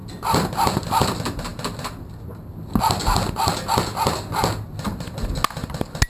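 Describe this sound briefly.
Airsoft rifle fire.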